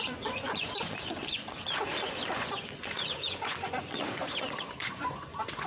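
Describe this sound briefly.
Chickens calling: many short, high peeps from newly hatched chicks mixed with hen clucks, with a few light footsteps on gravel.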